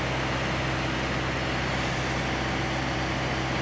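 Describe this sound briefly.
Small plane's engine and propeller droning steadily, heard from inside the cabin, with a constant low hum and rushing air.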